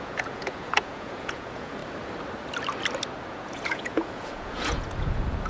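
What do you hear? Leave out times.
Water sloshing and splashing in a plastic gold pan as it is swirled and tipped to wash sediment out over the riffles, with scattered small clicks.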